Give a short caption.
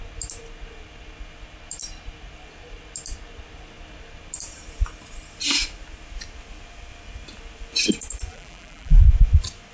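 Computer mouse buttons clicking at irregular intervals, many sharp short clicks with a few louder ones, over a faint steady hum.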